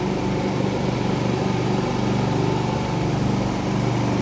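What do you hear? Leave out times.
Predator 9500 inverter generator engine running at a steady speed.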